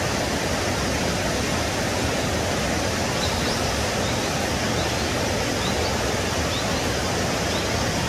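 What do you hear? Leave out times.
Steady rushing of a mountain stream, an even wash of water noise.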